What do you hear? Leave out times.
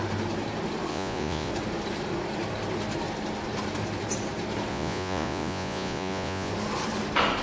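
Wave soldering machine running with a circuit board on its finger-chain conveyor: a steady mechanical hum with a low drone that pulses slowly.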